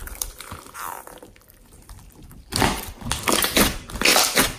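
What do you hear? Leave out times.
Hands kneading and squeezing a large mass of sticky mixed slime: irregular bouts of wet squelches and quick clicks and pops, with a few short pauses between bouts.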